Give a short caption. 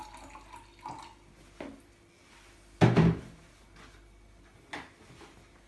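Water trickling as it is poured from a plastic jug into a small plastic measuring cup.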